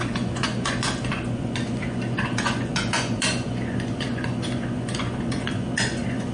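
Spoon clinking and scraping against a bowl in irregular strokes, stirring a thick Greek-yogurt dressing.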